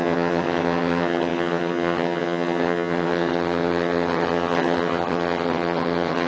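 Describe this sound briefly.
Motor scooter engine running steadily while riding along the road, with road and wind noise.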